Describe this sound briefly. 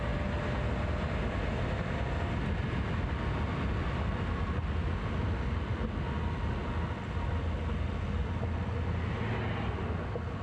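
Daihatsu Rocky 1.0 Turbo's three-cylinder turbocharged engine heard from inside the engine bay while driving, a steady running sound whose pitch rises slowly as the car gathers speed.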